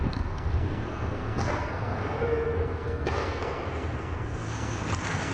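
Ice hockey play close to the goal: skate blades scraping and hissing on the ice, with several sharp clacks of sticks and puck, the loudest about two and a half seconds in. The scraping grows near the end as players come in around the net.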